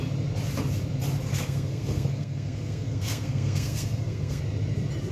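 Paper place mats and small plates being set down on a cloth-covered table: a few soft rustles and light clicks, over a steady low hum.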